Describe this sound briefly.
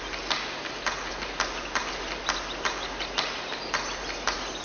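Newly hatched Madagascar pochard ducklings peeping.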